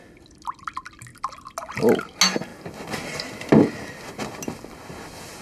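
Liquor poured from a bottle into a small ceramic cup, a gurgling pour that rises in pitch as the cup fills, followed by a sharp clink and a dull knock as the bottle and cup are handled.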